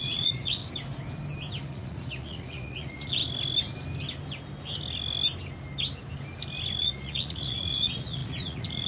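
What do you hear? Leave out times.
A caged tailorbird singing.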